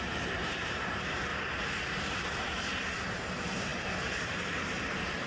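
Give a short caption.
Jet airliner's engines running on the apron: a steady rush of engine noise with a faint high whine that slowly falls in pitch.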